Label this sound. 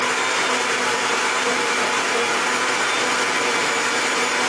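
blender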